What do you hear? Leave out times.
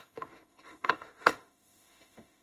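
Small metal clicks and clinks from an American 1100 padlock being taken apart by hand: its brass core and pins handled and set down on a wooden bench.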